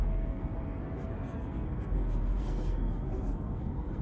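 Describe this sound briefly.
Small knife scraping and cutting into a pumpkin, over a low rumble.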